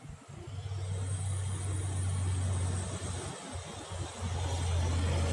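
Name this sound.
truck engine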